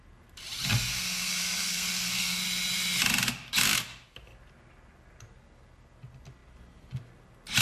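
DeWalt cordless drill/driver driving screws into the back of a steering wheel, running at a steady pitch for about three seconds, then in a short burst, and once more briefly near the end.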